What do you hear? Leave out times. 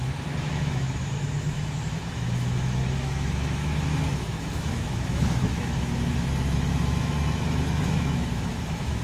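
Scania K340EB coach's engine and drivetrain heard from inside the passenger cabin as the bus gets under way and drives on, the engine note stepping up and down through the gears.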